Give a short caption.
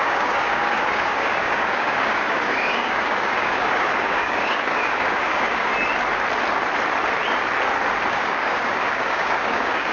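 Studio audience applause, steady and dense.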